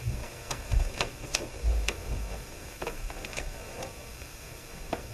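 Small metal tool clicking and scraping against an iMac's RAM module and slot as the memory module is worked loose: scattered faint, irregular clicks over a steady low hum.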